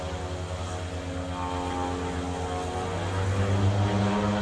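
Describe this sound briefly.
Twin-engine turboprop airplane running its engines up to takeoff power.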